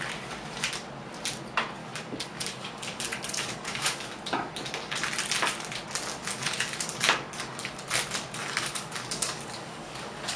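Small plastic toy figure pieces and foil blind-bag packaging handled by hand, making irregular crinkling and clicking as the pieces are pressed together.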